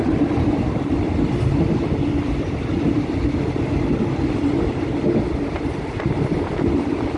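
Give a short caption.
Wheels of a moving railway carriage clattering over the rail joints, a steady clickety-clack over a continuous running rumble, heard from inside the carriage with the windows open. It is the sound of wheels striking the joints of jointed track.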